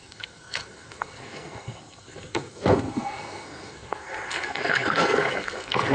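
Sharp knocks of a fishing rod and gear being handled against an inflatable kayak, the loudest about two and a half seconds in. From about four and a half seconds in, water swishes and splashes around the moving kayak.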